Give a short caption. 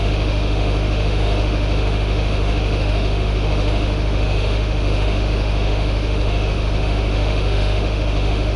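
John Deere 6230 tractor's four-cylinder diesel engine running steadily at low speed as the tractor drives slowly, heard from outside the cab.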